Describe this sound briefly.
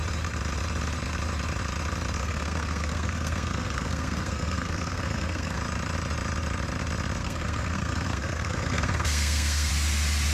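Engine of a truck-mounted borewell drilling rig running steadily.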